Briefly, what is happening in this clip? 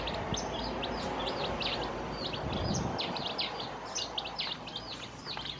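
A brood of newly hatched chicks peeping continually.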